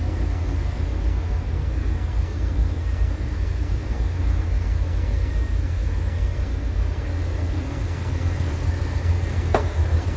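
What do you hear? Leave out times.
Volkswagen Bus engine idling steadily with a low, even rumble.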